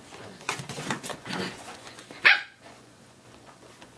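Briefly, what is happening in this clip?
Six-week-old Samoyed puppies barking in short, sharp yaps during play.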